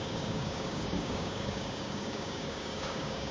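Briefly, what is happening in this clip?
Steady drone of running machinery with a faint constant whine.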